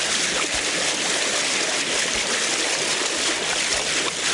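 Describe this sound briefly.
Steady rushing water noise, with a few faint low bumps.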